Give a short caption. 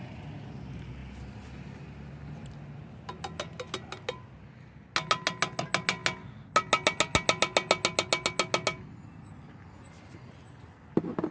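Metal soup can held upside down over a cast-iron Dutch oven, shaken and tapped to work the condensed cream of chicken soup out: runs of quick ringing metallic clinks.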